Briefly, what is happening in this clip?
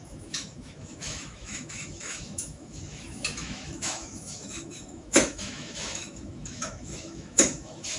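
Scattered clicks, knocks and rustles of new crutches being handled and adjusted.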